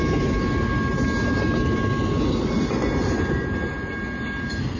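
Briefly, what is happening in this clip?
Double-stack intermodal freight cars rolling past on the rails with a loud, dense rumble.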